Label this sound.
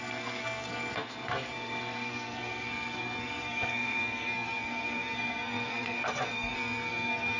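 juicer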